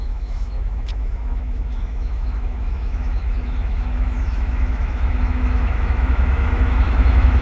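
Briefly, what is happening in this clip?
TEP70 diesel passenger locomotive approaching and passing.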